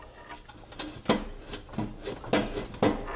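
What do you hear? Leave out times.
Scattered light metallic clicks and clinks of engine-hoist chains and hardware being handled around a hoisted engine, irregular rather than rhythmic.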